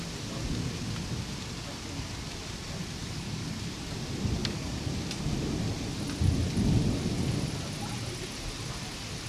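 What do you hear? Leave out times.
Thunder rumbling over a steady hiss of rain.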